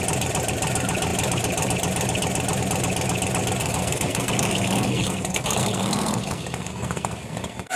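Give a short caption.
Muscle-car engines in three cuts.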